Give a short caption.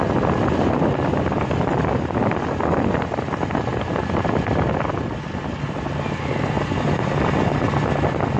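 Motorcycle engine running on the move, mixed with heavy wind noise on the microphone.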